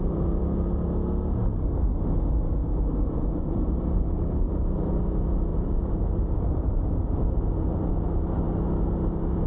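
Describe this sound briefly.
Suzuki GSX-8R's parallel-twin engine under way.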